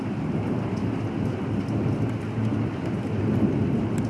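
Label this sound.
thunder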